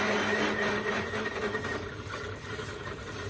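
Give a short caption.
Heavy workshop press machine running with a steady mechanical hum while a steel truck rim ring is worked in its die.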